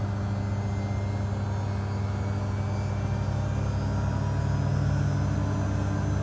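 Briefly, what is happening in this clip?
Miele W2573 front-loading washing machine in its first intermediate spin: steady motor hum with a faint high whine from the spinning drum.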